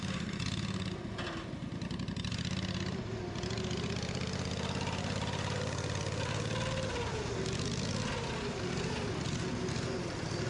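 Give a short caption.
Kawasaki 15 hp V-twin engine with no exhaust, running under load as it drives the ATV boat, with the drive chain loud as well.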